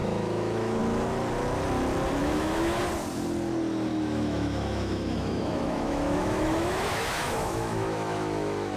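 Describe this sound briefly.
The twin-turbocharged 5.2-litre Predator V8 of a 2020 Shelby GT500 revving hard on a chassis dyno at higher boost, in several full-throttle pulls. Its pitch climbs each time with a thin high whine rising alongside.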